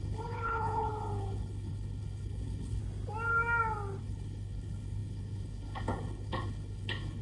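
A cat meows twice, each a drawn-out call that falls slightly in pitch. Near the end come a few short, light clicks.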